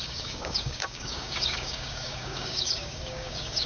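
Small birds chirping: many short, quick notes that slide downward, several a second. A single sharp click sounds about a second in.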